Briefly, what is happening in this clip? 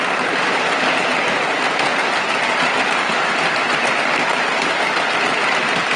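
HO scale model freight train rolling along the layout track.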